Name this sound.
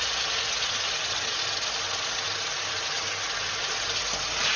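frying food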